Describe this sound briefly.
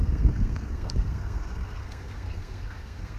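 Wind buffeting the microphone in gusts.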